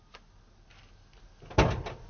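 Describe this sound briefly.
1991 Ford Explorer's 4.0 L V6 running through a GAZ-53 truck exhaust.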